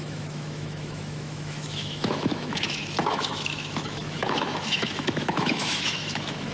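Tennis rally on a hard court: racquets striking the ball about once a second from roughly two seconds in, with short sneaker squeaks between the shots, over a steady low background hum.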